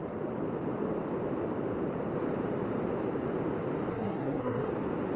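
Steady rushing of the fast, turbulent whitewater of the Middle Fork Nooksack River, a glacier-fed mountain river.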